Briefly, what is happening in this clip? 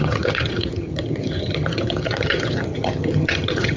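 Hands squeezing and kneading soaked Lervia milk soap in thick lather: wet squishing with irregular sharp crackles and pops of foam.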